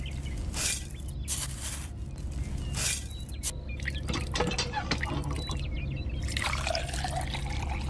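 Water poured from a small tin bucket into a toy concrete mixer's drum, splashing and trickling for a couple of seconds near the end. In the first few seconds there are short scrapes of dry cement mix being scooped. A steady low hum runs underneath.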